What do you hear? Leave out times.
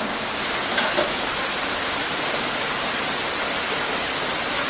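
Steady rainfall: an even hiss of rain with a few louder individual drops now and then.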